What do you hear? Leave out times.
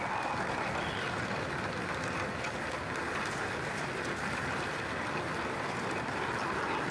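Gauge 1 model train running along a garden track, heard from on board: a steady rolling rumble and hiss, with a few sharp clicks of wheels over rail joints.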